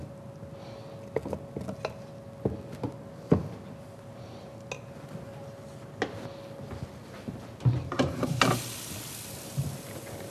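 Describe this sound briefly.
Metal spoon scraping and clinking against a cooking pot and serving dishes as rice is stirred and spooned out: a series of irregular knocks and clinks.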